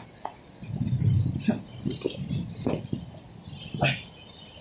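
Crickets and other night insects trilling steadily, with a handful of short clicks and knocks scattered through it.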